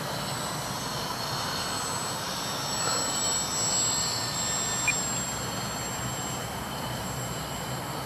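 Electric motor and propeller of an H-King Cessna TTX RC model plane whining faintly high overhead, the pitch drifting slowly as it flies its circuit, over a steady low background rumble.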